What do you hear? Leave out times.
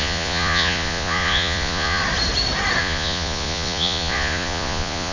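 Outdoor country ambience with birds calling.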